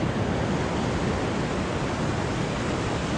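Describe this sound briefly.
Steady, loud wind buffeting the microphone, with surf washing in shallow water.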